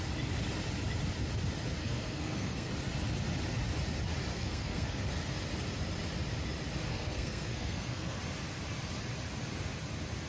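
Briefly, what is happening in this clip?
A long train of empty steel sugarcane bins rolling past on 2 ft narrow-gauge cane railway track, a steady noise of steel wheels running on the rails.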